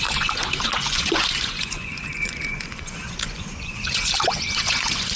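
Water splashing and dripping in short, irregular bursts, with scattered clicks and knocks. A faint, high, steady insect-like trill comes and goes behind it.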